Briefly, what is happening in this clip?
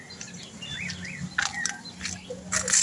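Birds chirping.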